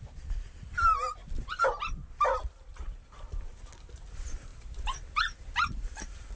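Hunting dog giving excited, pitched yelping barks while on the scent of a mink: a run of about three calls a second or so in, and another run of three or four about four and a half seconds in. Wind rumbles on the microphone throughout.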